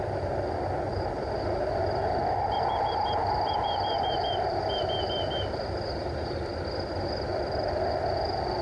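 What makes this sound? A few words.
birds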